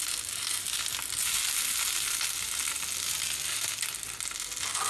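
Halved Roma tomatoes, serrano chiles and onion frying in a little oil in a stainless steel skillet: a steady sizzle with scattered sharp crackles.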